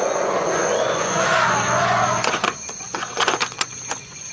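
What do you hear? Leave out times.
Insects buzzing steadily.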